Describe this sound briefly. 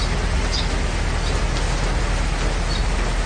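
Short high chirps of a fledgling barn swallow, a dozen or so at irregular intervals, over the steady low hum of a tractor engine running.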